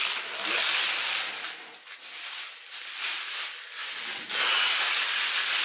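Crinkling and rustling of something being handled close to the microphone, coming and going in waves and loudest in the last second and a half.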